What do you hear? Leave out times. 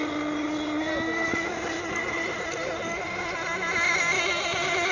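Radio-controlled racing boat engine running flat out.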